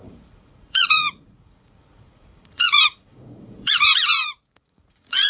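Squeaky toy squeezed in four short bursts, each of two or more quick high squeaks that rise and then fall in pitch.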